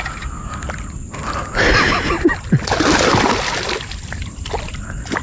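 River water splashing and sloshing at the surface where a ball of giant snakehead (toman) fry churns, with a sharp splash about one and a half seconds in and a longer, louder churning burst about a second later.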